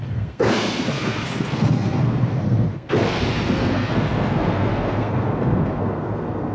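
Two sudden loud booms, the first under half a second in and the second about two and a half seconds in, each followed by a long rumble that slowly dies away.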